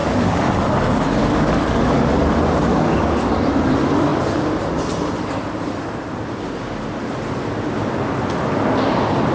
berlin nikolassee, station
recorded nov 14th, 2008.